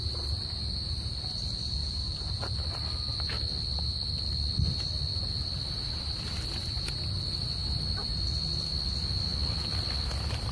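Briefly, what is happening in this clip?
Insects droning steadily at one high pitch.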